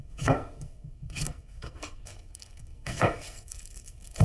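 Knife chopping through an English cucumber: three sharp cuts, about half a second in, just past three seconds and near the end, with fainter taps and rustling between, as the ends are trimmed off and the cucumber is cut to length.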